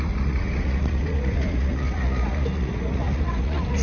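Steady low rumble of a truck engine running, with faint voices of people in the background.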